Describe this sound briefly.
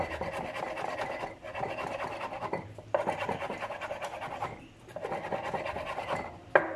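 Kitchen knife chopping a tomato on a wooden cutting board: quick runs of strokes in about five bursts with short pauses between them, each burst opening with a sharper knock.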